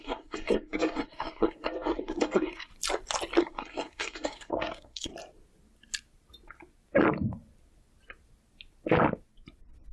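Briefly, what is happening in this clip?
Close-miked mukbang eating sounds.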